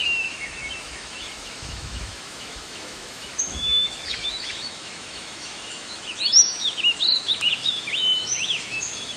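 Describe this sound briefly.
Several small birds chirping and calling in short slurred notes.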